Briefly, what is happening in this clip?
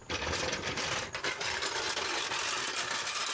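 A power tool running down a bolt on the car's rear suspension.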